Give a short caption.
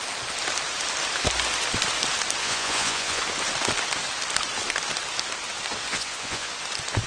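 Steady rain falling, with many single drops tapping.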